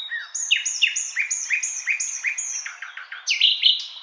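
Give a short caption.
Songbird singing.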